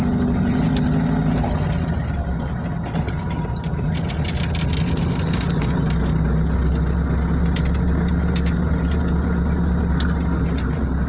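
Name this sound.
car engine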